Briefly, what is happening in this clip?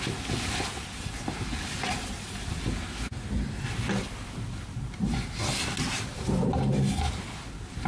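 Hands kneading fresh spinach pasta dough on a floured wooden cutting board: soft rubbing and pressing, broken by a few sharp knocks of the dough and hands against the board.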